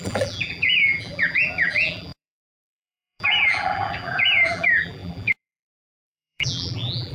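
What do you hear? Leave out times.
Pelanduk semak (Horsfield's babbler) calling in short phrases of quick, high chirps, heard in several separate clips broken by sudden gaps of silence. A faint steady high tone sits behind the early clips. The last clip holds a few sharp knocks instead of chirps.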